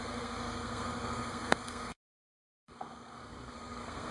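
Engine of the house-moving truck running steadily at idle, with one sharp click a little under one and a half seconds in. The sound cuts out completely for under a second and comes back quieter, then builds up again.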